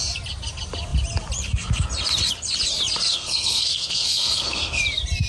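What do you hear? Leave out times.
Small birds chirping in quick, high clusters, with scattered clicks and rustles.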